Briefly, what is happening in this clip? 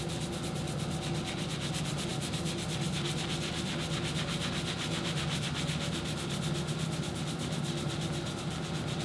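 Fingertips scrubbing a thick shampoo lather into a client's hair and scalp.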